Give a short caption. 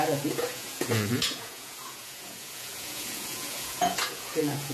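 Steel spoon stirring and scraping through a sizzling tomato masala in a nonstick kadai, with a few sharp clinks of the spoon against the pan as cooked dal is spooned in and mixed.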